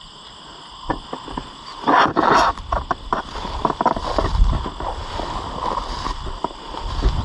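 Footsteps and rustling of someone wading through tall dry weeds and goldenrod, stems swishing and crackling against the legs, loudest in a burst about two seconds in.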